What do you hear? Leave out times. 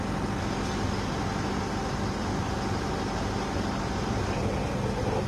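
Heavy machinery engine running steadily with a constant low hum.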